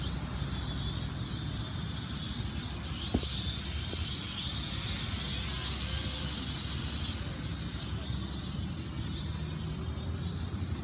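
Small toy quadcopter's motors and propellers whirring with a high hiss, growing loudest around the middle as it flies close overhead and then easing off, over a low rumble. A single sharp click about three seconds in.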